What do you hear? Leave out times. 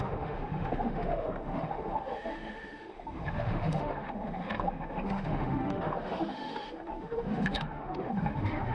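Underwater bubbling and rushing water, loud and continuous.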